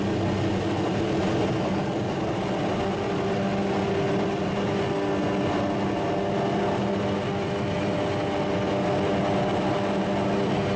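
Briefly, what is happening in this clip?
Light single-engine propeller plane's engine and propeller droning steadily, heard from inside the cockpit, through the takeoff roll on a grass strip and the climb-out.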